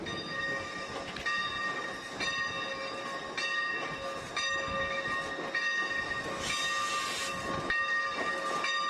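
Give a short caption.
Steam locomotive No. 7 of the Alberni Pacific Railway hissing steam, with a held whistling sound of several steady tones, cut by regular chuffs as it moves slowly.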